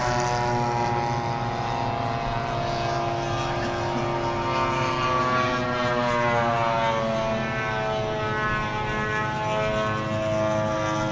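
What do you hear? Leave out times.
Radio-controlled model airplane engines running as the planes fly past, the propeller drone rising and falling in pitch with each pass.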